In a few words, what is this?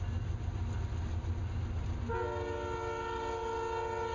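train horn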